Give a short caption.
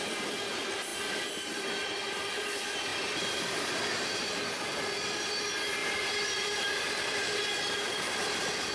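A freight train of Herzog open hopper cars rolling past close by, its steel wheels rumbling and clattering on the rails with several steady squealing tones.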